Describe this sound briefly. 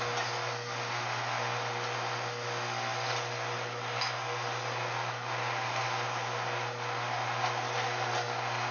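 Lionel No. 464 operating saw mill running: its vibrating conveyor gives a steady electric hum under a constant buzzing rattle as it shakes the log through the mill.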